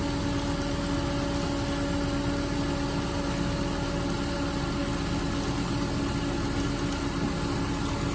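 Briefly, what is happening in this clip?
Tilt-tray tow truck's engine idling with a steady, even hum.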